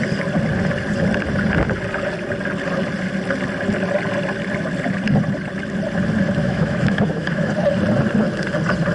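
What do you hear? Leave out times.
Water rushing along the hull of an RS Aero sailing dinghy moving fast through waves, with wind on the microphone.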